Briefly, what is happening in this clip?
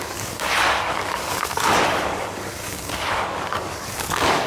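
Hands crumbling and stirring dry, gritty red clay in a basin: crunching and a grainy, sandy rustle as handfuls are lifted and let fall, in several swells with sharp crackles as lumps break.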